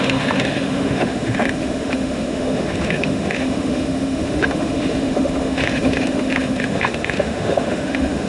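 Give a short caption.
Car cabin on the move: a steady low engine and road hum.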